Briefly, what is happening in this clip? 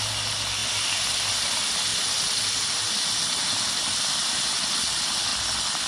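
Hot aluminum casting quenched in a bucket of water, sizzling with a steady hiss that starts abruptly as it goes in.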